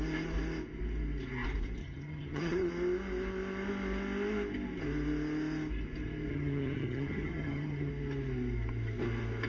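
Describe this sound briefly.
Renault Clio Sport rally car's four-cylinder engine, heard from inside the cabin at full stage pace. The revs climb and drop sharply over and over with quick gear changes.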